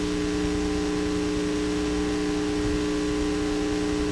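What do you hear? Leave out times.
Steady electrical mains hum on the broadcast audio, with a faint hiss and no programme sound. It is a low, unchanging buzz made of a few fixed tones.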